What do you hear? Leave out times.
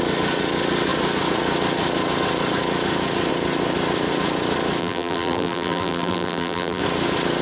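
Pickup truck and its tow-behind mower running steadily.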